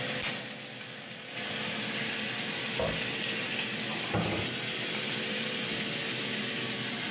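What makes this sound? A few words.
frying food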